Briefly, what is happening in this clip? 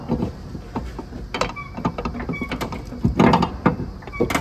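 Irregular metal knocks and clinks of hand tools and engine parts being worked by hand in a car's engine bay.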